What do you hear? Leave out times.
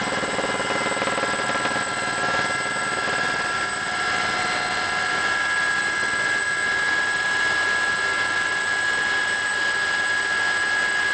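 Aérospatiale Gazelle helicopter in cruise flight, heard from inside the cabin: the steady noise of its turboshaft engine and rotors, with a high, held turbine whine over it.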